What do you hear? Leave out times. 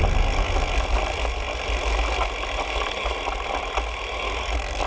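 Wind buffeting the camera's microphone on a moving road bike, a steady low rumble.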